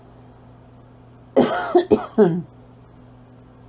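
A woman coughing: a quick run of three or four coughs lasting about a second, starting about one and a half seconds in.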